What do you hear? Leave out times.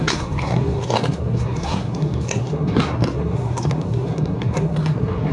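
Close-miked eating of crispy fried chicken wings: biting, crunching and chewing, with many small clicks as meat is pulled off the bones.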